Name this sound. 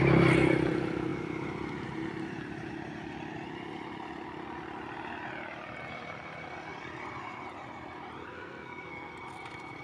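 vehicle engine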